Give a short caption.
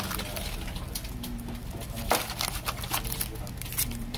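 Card CD sleeves, paper inserts and a translucent inner sleeve rustling and crinkling as they are handled.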